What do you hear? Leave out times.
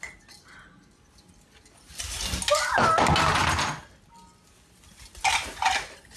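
Christmas tree branches, tinsel and ornaments rustling and clinking as kittens scramble through the tree.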